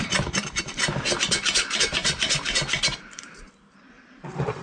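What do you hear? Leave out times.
A paintbrush scrubbing paint stripper onto the steel shell of a WW2 M42 helmet: quick rasping back-and-forth strokes in three bouts.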